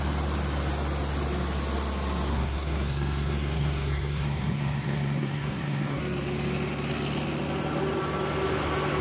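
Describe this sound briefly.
Case IH 840 tractor's diesel engine pulling a trailed forage harvester chopping maize and blowing it through its spout into a trailer.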